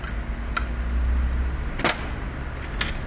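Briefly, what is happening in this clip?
Hand tools clinking on metal while fittings on a steering rack are tightened.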